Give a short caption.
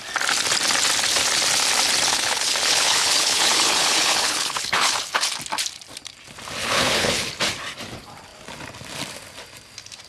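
Dried corn kernels poured from a plastic basin into a woven polypropylene sack.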